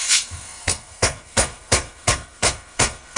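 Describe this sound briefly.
Rubber mallet striking a barbed fitting to drive it into nylon fuel hose clamped in a vise.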